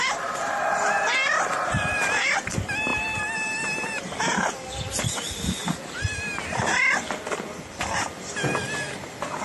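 A kitten meowing repeatedly, high-pitched cries for food, some calls gliding up and down in pitch and others held steady, with a few soft low thumps between them.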